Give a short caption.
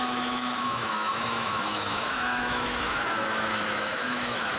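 Angle grinder with an abrasive cut-off wheel cutting through a steel circular saw blade.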